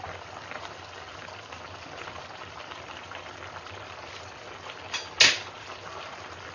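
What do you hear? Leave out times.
Chicken and vegetables sizzling and simmering in a steel wok while a wooden spatula stirs them. A few sharp knocks of the spatula against the pan break the steady frying.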